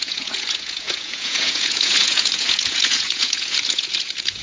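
Dense crackling and rustling as a fyke net packed with live fish is handled on snowy ice.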